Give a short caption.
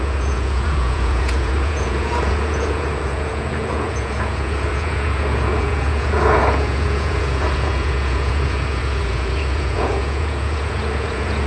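Caterpillar 320CL long-reach excavator's diesel engine running steadily as it works.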